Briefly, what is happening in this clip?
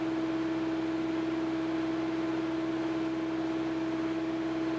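Hydraulic drive of a Marsh Master MM-2's utility anchor installer running in reverse, backing a screw anchor out of the ground.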